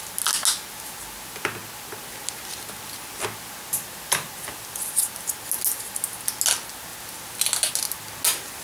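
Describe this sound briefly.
Plastic seal lids being peeled off the paint cups of a Miya Himi gouache palette: irregular sharp clicks and crinkles of thin plastic film against the plastic tray.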